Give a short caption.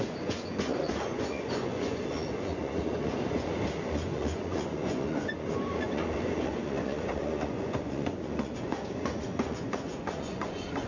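Container freight wagons rolling past at close range: a steady rumble with the clickety-clack of wheels over rail joints.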